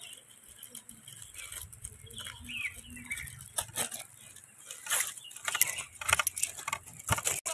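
Plastic instant-noodle wrappers crinkling and crackling as the packets are handled and opened. The crackles get busier about halfway through.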